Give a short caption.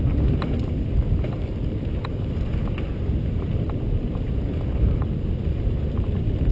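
Mountain bike rolling over a rough dirt trail, heard from a helmet-mounted camera: steady wind rumble on the microphone with scattered clicks and rattles from the bike over bumps.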